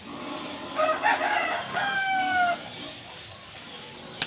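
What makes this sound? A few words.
rooster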